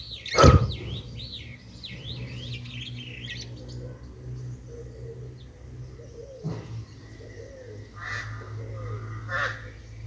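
A small bird singing a quick run of warbling chirps that stops about three and a half seconds in, over a steady low hum. A sharp knock about half a second in is the loudest sound.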